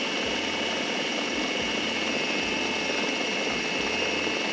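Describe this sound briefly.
Electric food chopper running without a break, grinding chicken mince with bread into kofta paste.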